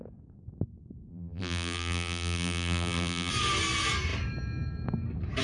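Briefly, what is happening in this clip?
A rabbit chewing a strawberry right against the microphone.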